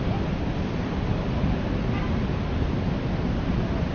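Steady din of motorcycle and car traffic at a busy intersection, with wind buffeting the microphone.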